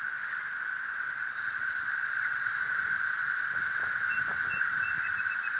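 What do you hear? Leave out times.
Outdoor ambience: a steady high-pitched hum throughout, like a distant insect or frog chorus, with scattered short bird chirps.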